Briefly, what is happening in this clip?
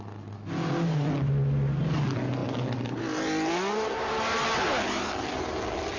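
Ferrari racing car engines revving in a run of separate bursts.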